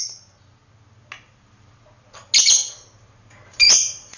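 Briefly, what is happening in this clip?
Lovebird calling.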